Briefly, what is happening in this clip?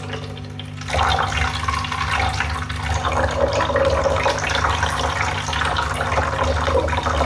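Drinkwell Platinum pet fountain running: water from its spout trickles into the bowl over the steady low hum of its electric pump.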